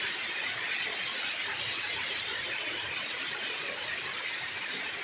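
Steady rush of river water pouring over a concrete weir, a constant even roar.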